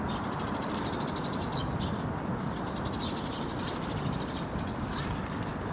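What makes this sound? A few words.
bird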